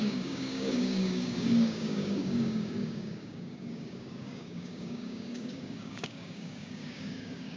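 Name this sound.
vehicle engine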